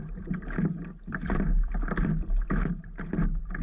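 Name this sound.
water splashing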